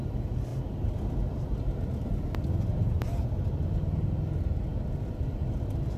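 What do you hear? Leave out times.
Car moving slowly over a rough, muddy dirt road, heard from inside the cabin as a steady low engine and road rumble.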